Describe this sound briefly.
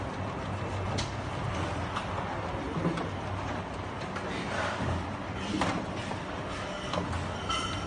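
Automated LED panel light assembly machinery running.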